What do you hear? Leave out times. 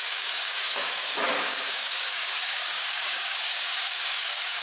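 Chicken and shrimp frying in a nonstick wok: a steady sizzle, with a spatula now and then scraping and knocking against the pan as the food is stirred.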